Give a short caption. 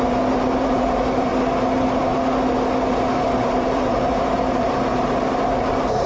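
Steady cockpit noise of a fighter jet in flight: engine and airflow rushing with no letup.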